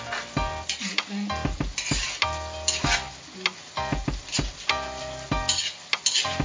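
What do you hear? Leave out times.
Metal spatula stirring and scraping around a metal wok.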